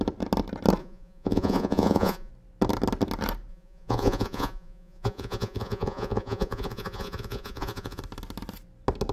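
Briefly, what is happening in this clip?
Long fingernails scratching and tapping fast on a wooden tabletop and a textured box.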